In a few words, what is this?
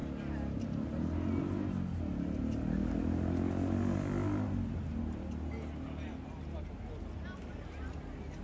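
vehicle engine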